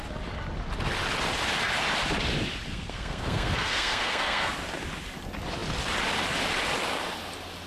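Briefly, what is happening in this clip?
Wind rumbling on an action camera's microphone while skiing downhill.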